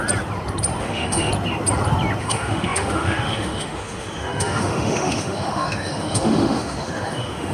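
Small birds chirping and twittering, many short wavering calls with a quick run of high chirps in the middle, over a steady background hiss; the sound cuts off abruptly near the end.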